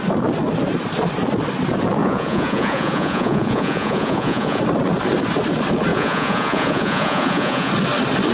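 Tze-Chiang limited express electric train pulling out of the station: a steady rumble of running noise that grows slightly louder, with wind buffeting the microphone.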